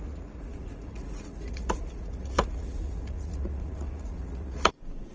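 Kitchen knife cutting raw potato on a wooden cutting board: three sharp knocks of the blade on the board, the last the loudest, over a steady low rumble.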